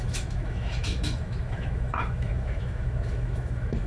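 A few light clicks and taps as a pencil and a triangular scale ruler are set down on drafting paper, over a steady low hum.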